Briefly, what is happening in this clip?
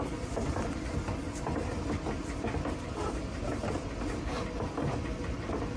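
Plastic LC141 ion exchange cartridge being fitted into an ELGA water purifier's cabinet: scattered light clicks and knocks as it bumps and slides against the housing, over a low steady background hum.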